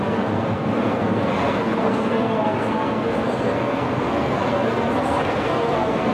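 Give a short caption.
Indistinct voices over racetrack crowd noise, with flat-track racing motorcycles running.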